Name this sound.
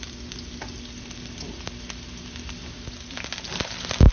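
frying food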